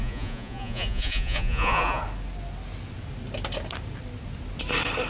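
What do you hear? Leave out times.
Ratchet wrench clicking in short bursts while tightening a spark plug.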